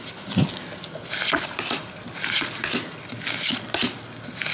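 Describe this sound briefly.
Pokémon trading cards being flipped through one at a time in gloved hands.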